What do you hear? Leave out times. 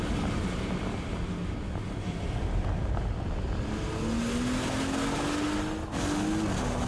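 Porsche Cayenne E-Hybrid's 3.0-litre turbocharged V6 engine heard over several driving passes. It starts with a steady engine note.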